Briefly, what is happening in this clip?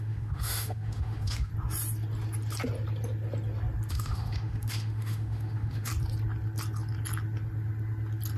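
Close-up eating of a forkful of fried instant noodles: slurping and chewing with wet mouth clicks and fork taps.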